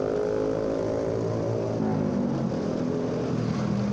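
Motorcycle engine running really loud in traffic. Its steady tone holds, then eases off about halfway through.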